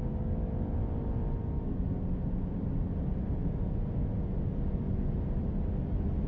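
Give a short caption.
Twin-turbo V8 engines at full throttle, heard from inside the cabin. First a 2020 BMW M8 Competition holds a steady note at about 250 km/h. After a brief cut to silence, a 2020 Audi RS7 pulls hard, its engine note climbing and dropping back with each upshift of its automatic gearbox, the climbs growing slower in the top gears.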